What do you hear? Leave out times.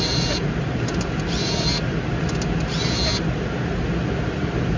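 Seagull SC198 compact film camera being fired frame after frame.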